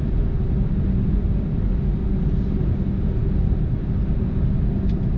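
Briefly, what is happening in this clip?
Steady engine drone and road rumble inside a truck's cab while cruising at highway speed.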